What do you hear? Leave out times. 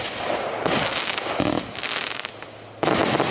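A 25-shot firework cake firing.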